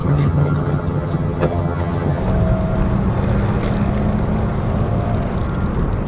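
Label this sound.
bicycle bell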